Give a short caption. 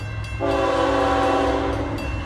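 Railroad grade-crossing bell ringing steadily as a CN freight train approaches.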